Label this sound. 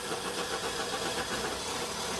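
angle grinder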